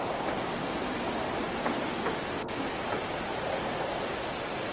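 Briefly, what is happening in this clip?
After-rain city ambience: a steady rushing wash of wind and distant city noise.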